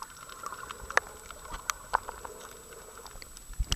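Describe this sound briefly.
Underwater sound picked up by a waterproof camera's microphone: a muffled steady hiss scattered with many small clicks and crackles, and a thin steady high whine.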